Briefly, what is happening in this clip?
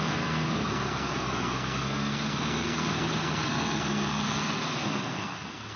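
Kubota M6040 tractor's four-cylinder diesel engine running while it pulls a rotary tiller through flooded paddy mud.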